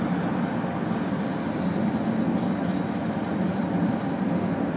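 Steady road noise heard inside a moving car's cabin: an even rumble of tyres and engine that does not change.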